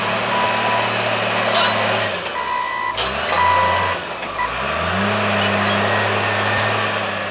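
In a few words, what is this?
wheel loader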